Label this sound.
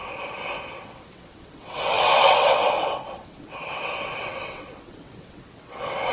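breathing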